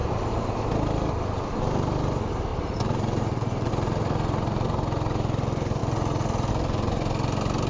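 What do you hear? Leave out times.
Go-kart engine running hard through a lap on a wet track, heard from the driver's seat. It is a steady, loud engine note with small rises and falls as the throttle changes.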